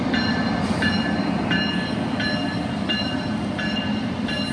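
NJ Transit ALP-46 electric locomotive's bell ringing steadily, about one and a half strikes a second, over the low rumble of the train moving along the platform.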